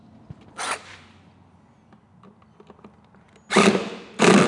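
Cordless drill driving a screw into a boat's transom to start a trim tab bracket screw. It comes in loud and sudden near the end, then runs in pulses of about four a second.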